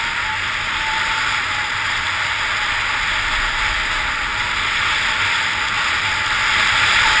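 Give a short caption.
Steady rushing hiss of sliding fast down a packed-snow track, with air rushing over the camera, swelling and easing as the speed changes.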